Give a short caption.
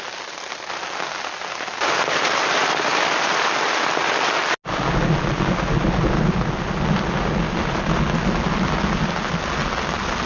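Heavy rain from a thunderstorm falling steadily, an even hiss.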